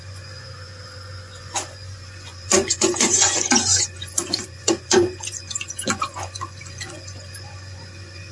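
Water heating in a wok, giving off irregular pops and bubbling that come thick for about a second, starting nearly three seconds in, then thin out. A steady low hum runs underneath.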